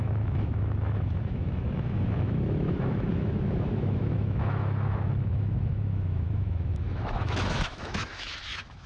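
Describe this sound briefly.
Motorcycle engine running at a steady speed, heard through a helmet-mounted camera with wind rushing over the microphone.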